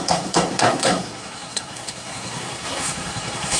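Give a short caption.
A chipping hammer striking the welded steel tubing of a sidecar frame, knocking slag and spatter off the weld.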